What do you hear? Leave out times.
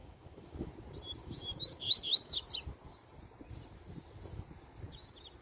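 Double-collared seedeater (coleiro) singing.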